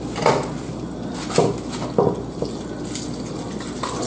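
Cookware being handled on the stove: about four sharp metal clanks as a pan of meat sauce is lifted and brought against a stockpot. Near the end, thick sauce slides softly into the pot.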